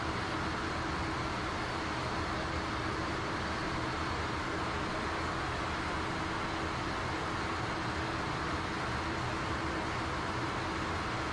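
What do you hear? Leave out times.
Steady flight-deck noise of a Learjet in flight: the rush of air past the cockpit and the hum of its rear-mounted turbofan engines, with a steady low tone running underneath.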